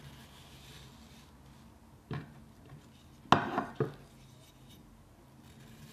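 Bunka kitchen knife with a ZDP-189 steel blade slicing an onion on a wooden cutting board: soft hissing strokes as the blade slides through the layers, one knock of the edge on the board a little before the middle, and a louder cluster of three quick knocks around the middle.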